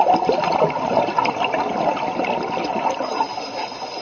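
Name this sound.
scuba bubbles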